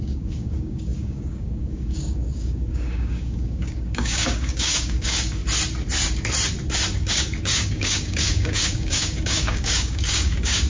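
A comb raked repeatedly through the hair of a kinky afro wig, a scratchy stroke about three times a second, starting about three and a half seconds in.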